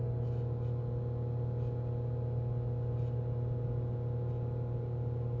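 Over-the-range microwave oven running with a mug inside: a steady low electrical hum, with fainter higher tones held above it.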